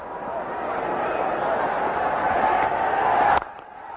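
Stadium crowd cheering, swelling steadily louder over about three and a half seconds as the ball runs to the boundary, then cutting off suddenly.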